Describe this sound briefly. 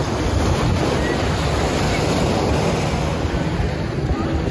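Small surf washing up on a sandy beach.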